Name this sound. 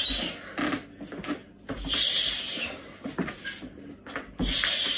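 breathing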